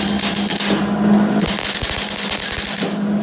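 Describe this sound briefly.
MIG welder arc crackling as tack welds are laid on the joint of a stainless steel exhaust pipe, in three stretches with short breaks between them. A steady hum runs underneath.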